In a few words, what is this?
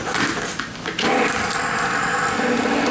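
fidget spinner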